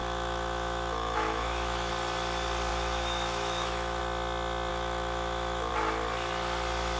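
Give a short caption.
Electric induction-motor loads running off a 24-volt inverter, with a steady hum.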